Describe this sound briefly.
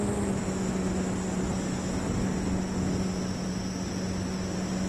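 E-flite Apprentice S RC trainer plane in flight, heard from on board: its electric brushless motor and propeller drone steadily with a high whine over it, the pitch shifting slightly with throttle. Air rushes over the airframe.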